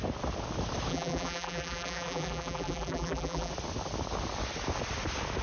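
Wind buffeting the microphone: a loud, gusty rumble with irregular crackling spikes.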